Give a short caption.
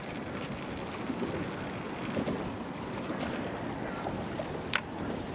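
Wind buffeting the microphone.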